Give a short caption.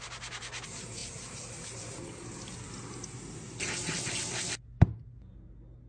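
A sponge scrubs a black kitchen sink in quick, even strokes.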